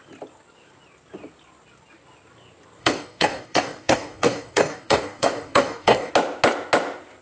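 A hammer striking the wooden engine-mount block and its bolts in a wooden boat's hull. A few light taps come first, then, about three seconds in, an even run of about a dozen hard blows, some three a second.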